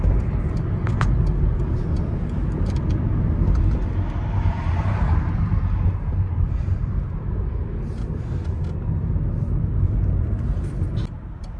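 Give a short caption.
A car driving, with a steady low rumble of engine and road noise.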